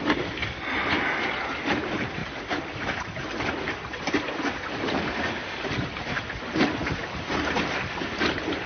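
A Welsford Navigator sailboat running downwind under sail, water swishing along its hull, with wind buffeting the microphone. Scattered short knocks and splashes come through the steady rush.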